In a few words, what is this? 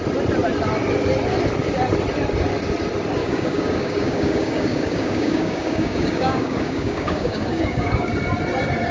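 roller coaster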